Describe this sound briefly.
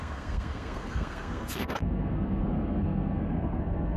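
City street ambience.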